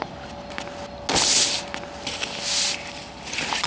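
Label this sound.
bag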